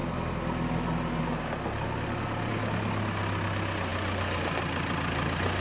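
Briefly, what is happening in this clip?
JCB 3DX backhoe loader's diesel engine running steadily as the front bucket works a mound of soil, its revs rising and falling several times.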